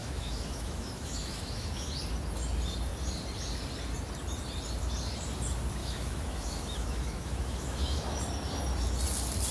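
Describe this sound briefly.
Small waterfall splashing over rocks, a steady rush of water.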